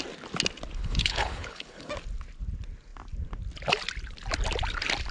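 Water sloshing and splashing close by in irregular bursts, with a low rumble underneath.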